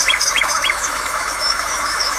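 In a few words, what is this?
birds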